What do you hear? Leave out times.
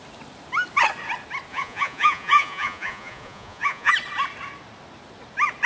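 A dog barking in high, quick yips. The yips come in about six runs of several short barks each, with pauses between them.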